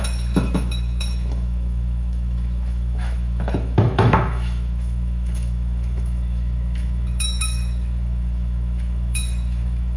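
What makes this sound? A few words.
cleaver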